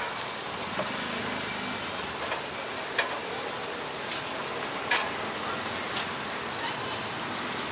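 Skewers of beef and pork sizzling over a charcoal grill, a steady hiss with a scatter of faint crackles and a few sharper clicks, the loudest about three and five seconds in.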